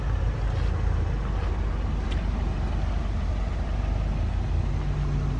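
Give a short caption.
2008 Buick Lucerne's 4.6-litre Northstar V8 idling steadily, its low rumble swelling and fading as it is heard from around the car.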